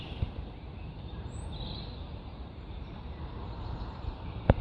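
Riverside ambience: a steady low rumble with a few faint bird chirps early on and about two seconds in. A single sharp click near the end is the loudest sound.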